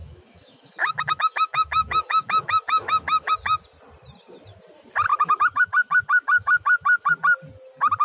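Zebra dove (perkutut) calling: runs of short, clear staccato notes at about six a second, in three bouts. The last bout starts near the end.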